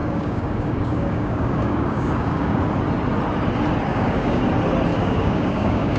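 Steady rumble of road traffic and running engines. A short gliding squeal or call comes near the end.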